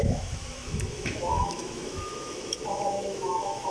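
Low thumps and rubbing from a phone being handled against its microphone during the first second and a half, with brief faint murmurs of a boy's voice.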